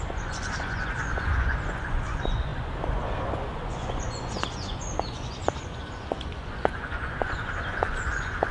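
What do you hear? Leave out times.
Park ambience: small birds chirping throughout over a steady low rumble, with ducks calling in three short bursts.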